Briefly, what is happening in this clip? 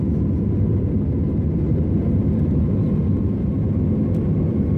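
Airbus A320 cabin noise during the climb after takeoff: the steady low rumble of the engines and airflow heard inside the cabin.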